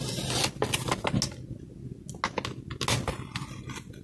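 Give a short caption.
Stiff clear plastic blister packaging being handled and pried open.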